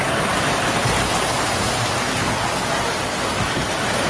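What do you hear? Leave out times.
Several toy electric trains running at once on metal track, a steady rolling clatter that swells and fades a little as they pass.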